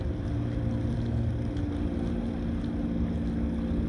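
Low, steady machinery hum of a passing cruise ship, made of several held tones over a rumble, with wind on the microphone.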